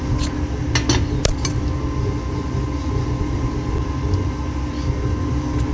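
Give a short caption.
Steady low roar of gas burners heating the melting furnace and the die. Over it come scattered sharp metallic clanks and clicks as the aluminium die, its clamps and steel tools are worked by hand.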